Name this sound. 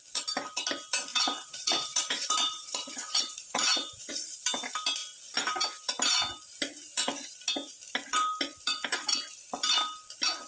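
stir-frying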